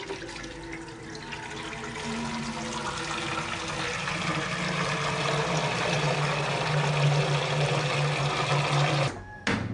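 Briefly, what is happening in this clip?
Tap water pouring into an aluminium cooking pot, the sound growing louder as it fills.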